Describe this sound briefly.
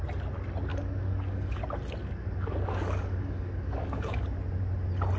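Feet wading through shallow river water, irregular sloshing splashes over a steady low hum.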